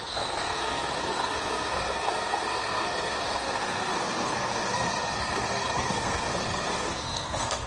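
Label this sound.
pole saw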